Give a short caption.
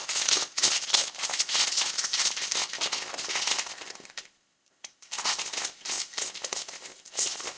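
Plastic candy wrapper of a small chewy-candy pouch crinkling as it is handled and torn open, in long crackling stretches with a few short pauses.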